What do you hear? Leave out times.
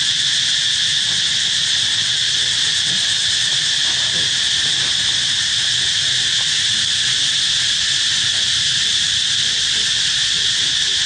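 Steady, high-pitched insect chorus, an unbroken drone throughout, with a few faint, brief sounds beneath it.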